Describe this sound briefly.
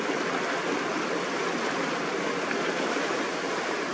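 Steady rushing and splashing of water along the hull of a moving boat.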